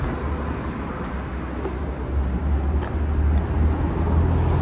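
Road traffic on a city street: the low rumble of a motor vehicle grows louder over the second half, over general street noise.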